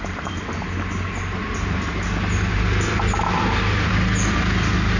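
Sambar simmering in a pot on a gas stove: a steady hiss that grows louder about halfway through, with a few light clicks. Over it a small bird chirps again and again in short, high chirps.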